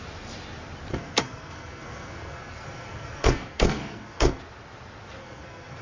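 Car doors slamming shut three times in quick succession, a bit over three seconds in, after two lighter clicks about a second in.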